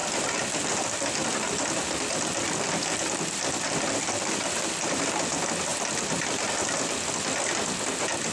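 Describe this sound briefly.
Heavy rain falling steadily: a dense hiss made of countless small drop impacts, with no let-up.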